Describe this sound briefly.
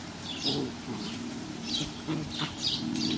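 German Shepherd puppies making play noises at their mother.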